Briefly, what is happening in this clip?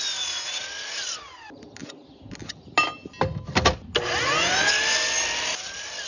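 Electric miter saw making two angled cuts through a 4x4. Each time, the motor spins up with a rising whine, the blade cuts through the wood, and the whine falls away as it winds down. Short knocks of the timber being shifted on the saw come between the cuts.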